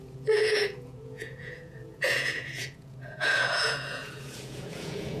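A woman crying hard: gasping, shaky sobs, with three loud catches of breath about a second and a half apart.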